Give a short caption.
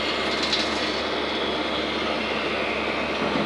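Stationary woodworking saw running steadily.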